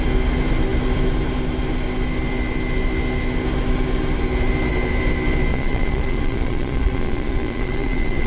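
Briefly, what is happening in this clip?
Helicopter engine and rotor noise heard from inside the cabin: a loud, steady drone with a steady high whine over it.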